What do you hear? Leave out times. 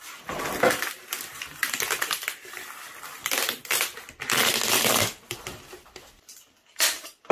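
Aluminium flexible duct crinkling and crunching as it is squeezed and bent, in irregular bursts.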